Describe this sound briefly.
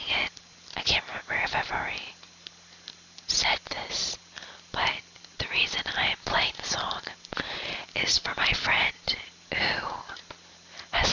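A person whispering in short phrases with brief pauses between them.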